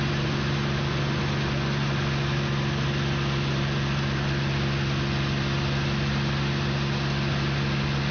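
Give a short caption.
Steady aircraft engine drone with an even rushing noise, holding one pitch throughout.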